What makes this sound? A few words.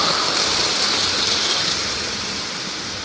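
model train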